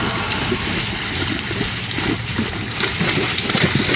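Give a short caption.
Tennessee Walking Horse wading at a walk through shallow pond water, its hooves splashing and sloshing with each step.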